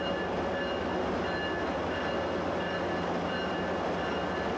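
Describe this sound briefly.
MBTA HSP46 diesel locomotive running as it pulls its commuter coaches slowly past, loud and steady with several held whining tones over the engine noise.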